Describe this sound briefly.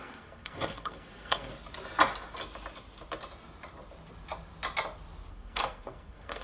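Irregular metal clicks and knocks of F-clamps and a long bar clamp being positioned and tightened on a glue-up.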